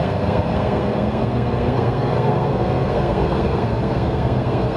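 Race motorcycle's engine running steadily at low revs at low road speed, heard from a camera mounted on the bike, with a haze of wind and road noise under it.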